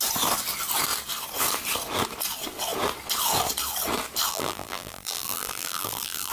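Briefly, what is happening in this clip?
Ice being bitten and chewed close to the microphone: a continuous crunching and crackling, with a few louder sharp cracks from harder bites.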